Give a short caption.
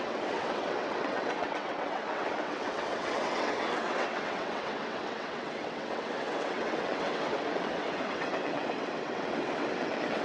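Freight train passing close by: a long string of boxcars and tank cars rolling steadily along the track, the wheels running over the rails in a continuous loud noise that swells and eases slightly.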